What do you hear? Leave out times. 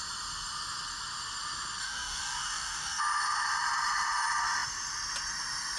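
00 gauge model train running past slowly.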